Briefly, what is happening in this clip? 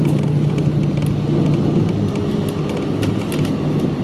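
Route bus driving, heard from inside the passenger cabin.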